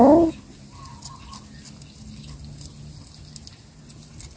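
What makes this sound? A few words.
cat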